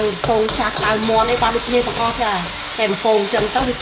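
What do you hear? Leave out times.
Stir-fried eel and vegetables sizzling in a hot wok while a wooden spatula stirs and scrapes them around the pan.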